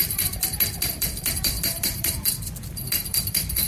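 Small bell on a cat teaser toy jingling in quick, even shakes, about five a second, with a short pause a little past halfway.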